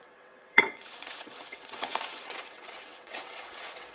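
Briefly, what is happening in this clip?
Bubble wrap and plastic packaging crinkling and tearing in two long stretches as items are unwrapped, broken by a few sharp knocks of a ceramic plate on the tabletop.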